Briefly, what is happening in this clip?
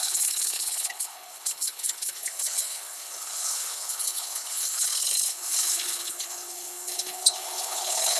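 Hand tools working on a motorcycle's slip-on exhaust: irregular clicks and scraping of a wrench against metal as the muffler's clamp bolt is loosened and the pipe is set in place.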